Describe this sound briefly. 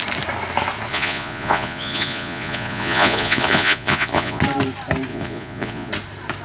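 Footsteps of several people climbing outdoor steps.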